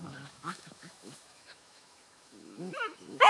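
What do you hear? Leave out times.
Puppies squabbling.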